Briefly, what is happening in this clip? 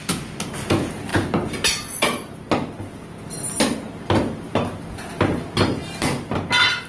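Butcher's cleaver chopping mutton on a chopping block.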